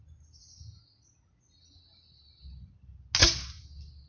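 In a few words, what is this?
air pistol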